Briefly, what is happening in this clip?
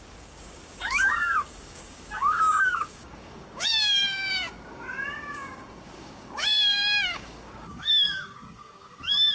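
Kittens meowing.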